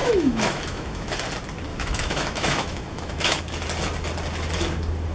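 Crinkling and crackling of a plastic potato-chip bag being torn open and handled, in irregular clusters of sharp rustles.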